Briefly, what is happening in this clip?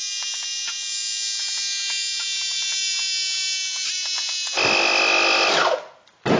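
Small portable air compressor running as it inflates a mini bike tire to about 15 PSI, a steady whining motor drone.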